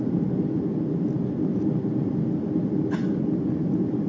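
Steady low drone of a jet airliner's engines and airflow heard inside the passenger cabin during the climb after takeoff. A brief sharp sound cuts in about three seconds in.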